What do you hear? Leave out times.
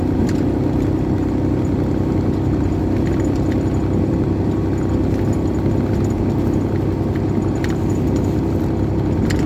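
Steady engine and road rumble heard from inside the cab of a two-wheel-drive Ford Explorer driving over snow, with light rattles and clicks now and then.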